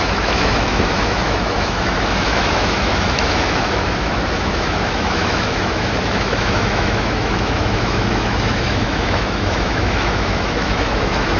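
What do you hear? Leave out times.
Low steady hum of a Wightlink hybrid car ferry's engines as it sails past, over water wash and wind.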